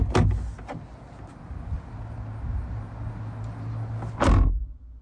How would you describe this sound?
Sound effects > Vehicles
Jeep Door Open-Close
Jeep Wrangler Sahara door is opened and closed.
Automobile, Open, Jeep, Door, Vehicle, Close